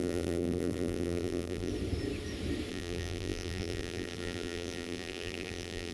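Open-air background with a low rumble dying away, and faint, scattered high bird chirps above it.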